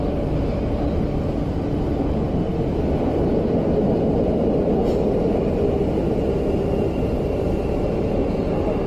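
Tokyu 8500 series subway train running through a tunnel, heard from inside the car: a steady, loud rumble of wheels on rail and traction motors. A faint higher whine joins about three and a half seconds in.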